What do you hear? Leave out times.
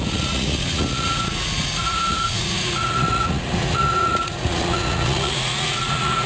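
Bobcat S330 skid-steer loader's diesel engine running under load.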